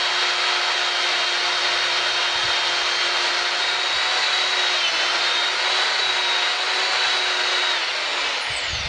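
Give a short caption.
Power drill with a pocket-hole bit boring into wood through a pocket-hole jig: after a few knocks and clicks as the bit is set in the guide.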